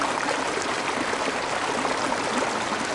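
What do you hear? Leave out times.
Steady flowing water, an even rushing without breaks or changes.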